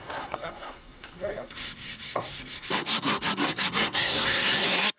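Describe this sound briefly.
Woodworking sounds in a sequence.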